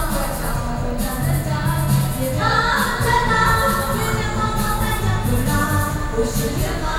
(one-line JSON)
{"title": "Zhongzheng District, Keelung - singing", "date": "2012-06-24 14:41:00", "description": "Two girls are singing, Sony PCM D50 + Soundman OKM II", "latitude": "25.15", "longitude": "121.77", "altitude": "12", "timezone": "Asia/Taipei"}